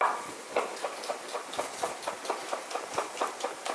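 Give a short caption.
Chef's knife slicing a cucumber on a wooden cutting board.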